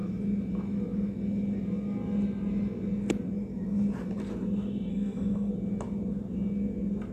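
A steady low background hum with a slight even pulse, and a couple of faint clicks.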